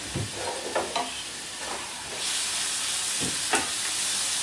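Chopped onion sizzling in oil in a stainless steel pot, stirred with a wooden spoon that knocks against the pot several times; the sizzle grows louder about two and a half seconds in. The onion is being gently softened and is about half done.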